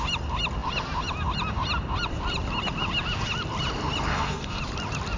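A flock of geese honking, with many short calls overlapping and repeating several times a second, over a steady low rumble.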